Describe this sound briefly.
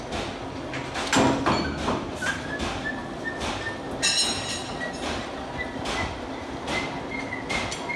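Metal lathe cutting a steel round bar.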